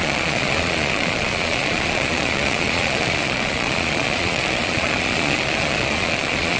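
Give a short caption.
White-water river rapids rushing over boulders: a steady, unbroken sound of fast-running water.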